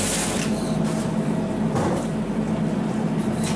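Butcher's shop handling sounds: a plastic bag rustling around meat, then a single sharp thump about one and a half seconds in, over a steady low hum.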